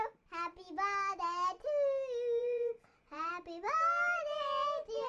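A young child singing in a high voice, in several phrases of held notes, with a brief pause about three seconds in.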